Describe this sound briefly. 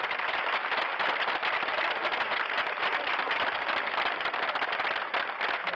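A crowd applauding.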